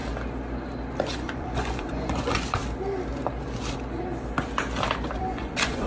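Irregular clicks and knocks of a spatula against a disposable aluminium foil pan as shredded cabbage and carrots are tossed in it, the sharpest knock about half a second in.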